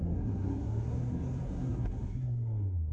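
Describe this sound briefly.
Turbocharged LS V8 of a Chevrolet C10 pickup accelerating hard, heard from inside the cab.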